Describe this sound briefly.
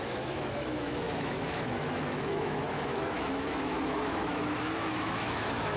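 A field of dirt-track modified race cars running laps on a dirt oval, their V8 engines loud and continuous, the engine notes wavering up and down as the cars go around.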